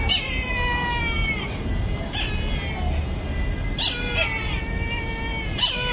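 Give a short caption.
A Brahminy kite calling.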